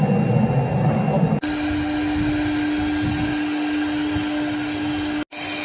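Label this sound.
CNC router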